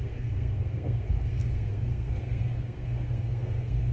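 Steady low background rumble, with a faint click about one and a half seconds in.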